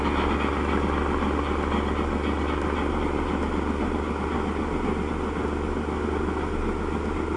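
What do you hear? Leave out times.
Class 01 Pacific steam locomotive No. 001 181 hauling its train upgrade without a banker, the sound slowly fading as it climbs away, over a steady low drone.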